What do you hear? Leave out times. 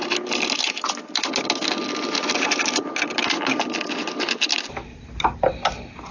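Scattered small clicks and ticks of a hand screwdriver backing T27 Torx screws out of a metal fairing bracket, with the small screws being handled.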